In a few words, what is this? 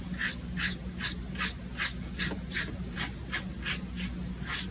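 paintbrush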